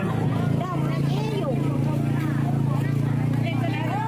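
A car engine idling with a steady low hum, under people talking.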